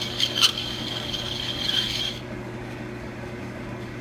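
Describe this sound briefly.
A sharp click.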